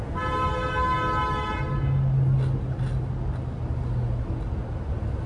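A vehicle horn gives one steady toot lasting about a second and a half, over a low rumble of street traffic. A low, steady engine hum follows for a couple of seconds.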